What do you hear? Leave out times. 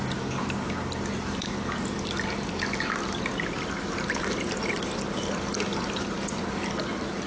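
Aquarium water flowing and trickling through a reef tank's sump, with many small scattered drips and splashes over a faint steady hum.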